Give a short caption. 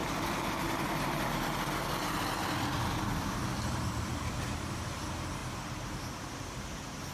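Keikyu 1000 series four-car electric commuter train running past on the tracks.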